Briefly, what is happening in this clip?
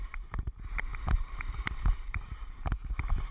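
Skis hissing and scraping over snow on a downhill run.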